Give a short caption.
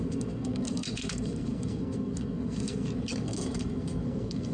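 Light clicks and taps of plastic mouse shell parts being handled and fitted together, scattered irregularly over a steady low rumbling hum.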